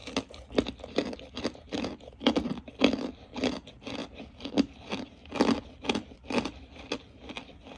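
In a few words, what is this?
chewing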